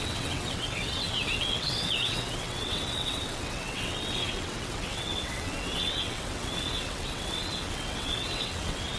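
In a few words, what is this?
birds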